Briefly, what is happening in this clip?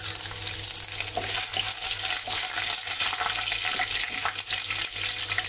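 Diced coconut pieces and mustard seeds sizzling and crackling in hot oil in a frying pan, with many small pops.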